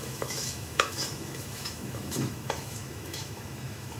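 Wooden spatula scraping and tapping against a steel pan as the tempering is pushed out into the curry: a few sharp clicks and knocks, the loudest about a second in.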